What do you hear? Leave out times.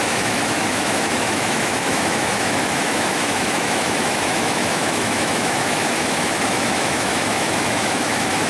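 Waterfall, white water cascading over tiers of rock ledges in a loud, steady rush.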